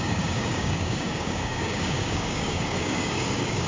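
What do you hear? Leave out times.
Freight train's container wagons rolling past at speed: a steady loud rumble and rattle of wheels on rail.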